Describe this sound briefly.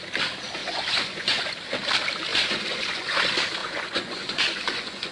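Shallow pond water splashing and sloshing as someone wades and works in it.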